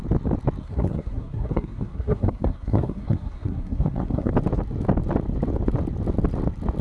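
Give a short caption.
Wind buffeting the microphone of an action camera mounted under a road bike's saddle, with tyre and road noise and frequent irregular knocks as the bike rolls over asphalt.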